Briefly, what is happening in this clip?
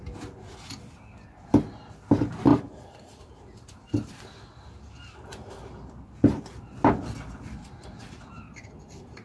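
Carving knife slicing thin shavings from a fresh green stick: short, irregular cutting clicks and scrapes, a few sharper and louder than the rest.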